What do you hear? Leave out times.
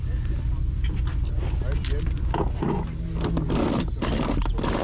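Plastic toy figures clattering in a plastic crate as they are picked through by hand.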